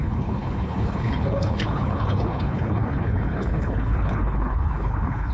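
Steady low background rumble with a scatter of light ticks and clicks, bunched about one and a half seconds in and again about three and a half seconds in.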